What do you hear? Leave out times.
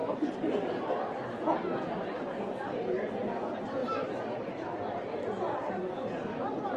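Indistinct chatter of many people talking at once, a steady babble with no single voice standing out.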